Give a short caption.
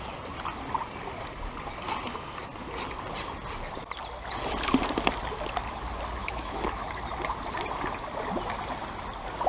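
A small stream running steadily over its bed.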